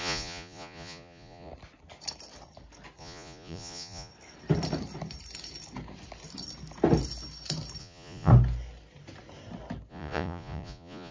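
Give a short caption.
Kittens playing with a plastic rattle ball on a carpet.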